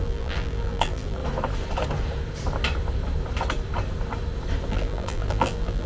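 A few faint scattered clicks and taps of a steel roof bracket and M6 bolts being handled and fitted by hand, over a steady low rumble and a faint steady hum.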